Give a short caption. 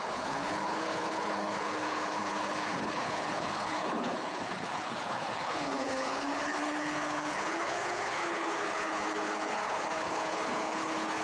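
Terex reach stacker's diesel engine running steadily, its pitch rising and falling as the hydraulic boom is raised and retracted. Several sharp knocks are heard along the way.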